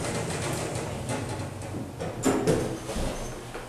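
Elevator's single-slide door closing over a steady low hum, with a brief louder sound about two and a half seconds in.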